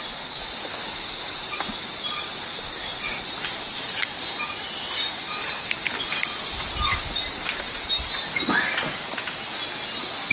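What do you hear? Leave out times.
Night-time tropical forest insect chorus: crickets and other insects keep up a steady high-pitched buzzing trill with a fine, fast pulse. A few faint knocks and clicks stand out here and there.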